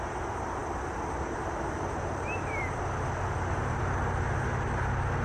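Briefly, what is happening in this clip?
Northern cardinal singing over a steady rumble of road traffic: a few single slurred whistles.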